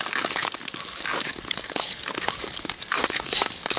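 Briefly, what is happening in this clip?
Ice skates pushing and gliding on clear natural ice.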